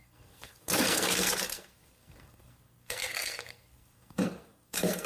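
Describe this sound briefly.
Ice cubes dropped into a glass mixing glass, clinking and clattering in about six separate bursts as it fills.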